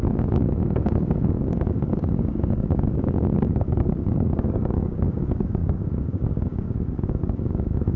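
Distant rumble of the Ares I-X solid rocket booster in flight, a steady low roar with faint crackling running through it.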